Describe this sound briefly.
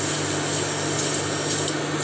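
Silicone spatula stirring and scraping dry ground spices around a nonstick frying pan.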